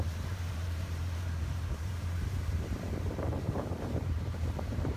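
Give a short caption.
Boat engine running with a steady low drone, with wind buffeting the phone's microphone.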